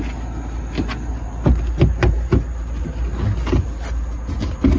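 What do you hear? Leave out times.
Handling noise in a car trunk: scattered knocks, taps and rustles as the trunk floor cover and trim are moved to reach the tire kit compartment.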